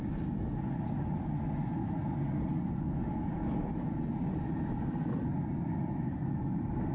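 Wind buffeting the microphone: a steady, loud low rumble.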